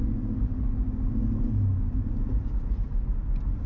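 Ford Mustang with a newly installed aftermarket exhaust, heard from inside the cabin while driving: a steady, low exhaust rumble.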